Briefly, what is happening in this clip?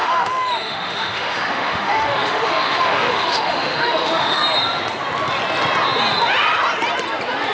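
Indoor volleyball rally in a large hall: ball contacts and bounces on the court over a steady din of players calling and spectators chattering and cheering, with sharp impacts scattered throughout.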